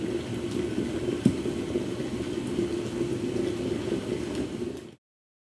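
Water boiling hard in a pot: a steady bubbling with scattered small pops, cutting off suddenly about five seconds in.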